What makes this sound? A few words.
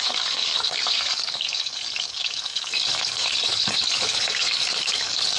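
frying fish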